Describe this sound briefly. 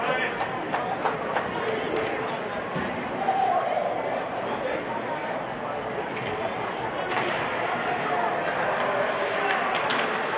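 Ice hockey rink sound: steady crowd chatter and players' voices with scattered sharp clacks of sticks and puck as a face-off is taken and play resumes.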